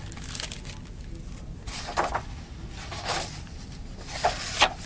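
A hardcover picture book being handled and its cover opened: a few short rustles and crinkles of the book's cover and pages, over a faint steady low room hum.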